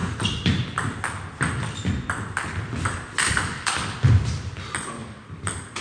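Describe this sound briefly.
Table tennis rally: the celluloid-style ball clicks rapidly back and forth off the paddles and table.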